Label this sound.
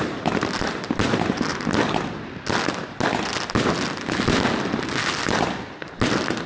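fireworks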